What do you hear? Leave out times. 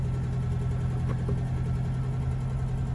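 Classic VW Beetle's air-cooled flat-four engine running while driving, heard from inside the cabin.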